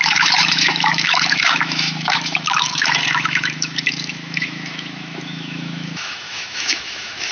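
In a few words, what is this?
fish scaling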